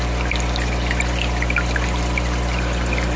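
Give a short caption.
Aquarium water trickling steadily, with small scattered droplet plinks, over a steady low hum.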